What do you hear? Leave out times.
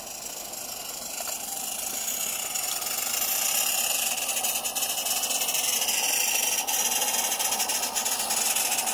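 Small garden-scale live-steam locomotives working under load as they push a snowplow through snow: steady chuffing and steam hiss that grows louder as the train approaches.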